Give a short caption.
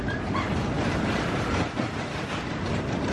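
Expedition Everest roller coaster train running at speed along its steel track, with a steady clattering rumble.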